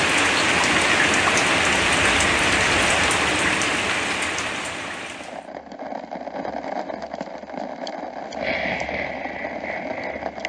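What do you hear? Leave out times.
Heavy rain pouring steadily.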